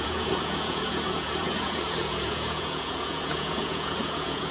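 Countertop blender motor running steadily, chopping cooked chicken pieces, with a sharp click near the end. The chicken is being blended down into a puree rather than shredded.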